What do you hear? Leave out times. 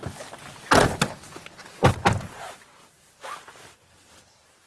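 Car doors opening and shutting as people climb into a vehicle.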